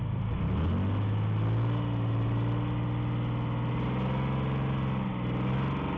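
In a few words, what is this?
tank engine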